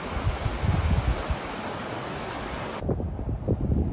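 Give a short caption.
Outdoor wind noise.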